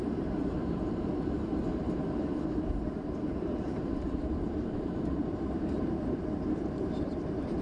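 Boeing 737's turbofan engines running at low taxi thrust, heard inside the passenger cabin as a steady low rumble while the plane rolls slowly along the taxiway.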